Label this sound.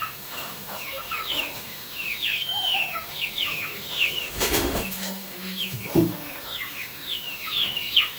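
birds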